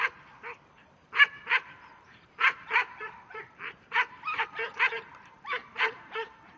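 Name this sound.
dog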